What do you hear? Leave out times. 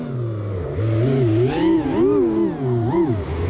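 Racing quadcopter's four brushless motors (2206 2525kv) spinning 5-inch three-blade propellers, whining with a pitch that rises and falls constantly as the throttle is worked through turns and gates. Heard from the drone itself, so the whine is close and loud.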